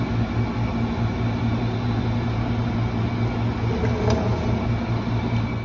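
An electric fan running with a steady low hum and an even hiss.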